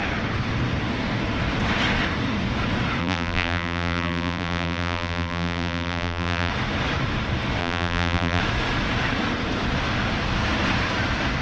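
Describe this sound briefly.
Heavy thunderstorm: a steady wash of rain and wind over a continuous low rumble, with no single sharp thunderclap.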